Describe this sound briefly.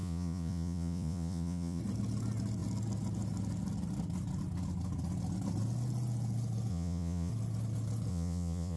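Drag car's engine idling steadily and loudly.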